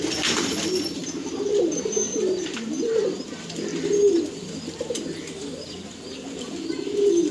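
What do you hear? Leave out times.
A flock of domestic pigeons cooing continuously, many calls overlapping. A few sharp clicks cut in.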